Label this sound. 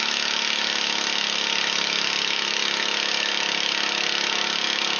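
tractor engine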